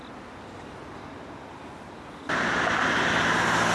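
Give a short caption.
Road traffic on a multi-lane road.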